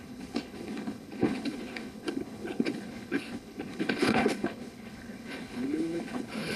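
Paper and cardboard being handled: a folded instruction leaflet rustling, then the flaps of a cardboard box and the retail box inside scraping and knocking as the box is pulled open. The knocks come irregularly, the loudest about four seconds in, with a longer scraping slide near the end.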